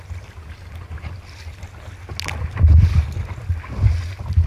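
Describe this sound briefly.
Choppy water slapping and splashing against a sea kayak's hull and deck, with wind buffeting the microphone in irregular gusts.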